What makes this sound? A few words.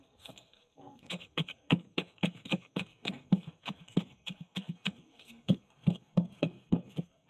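mallet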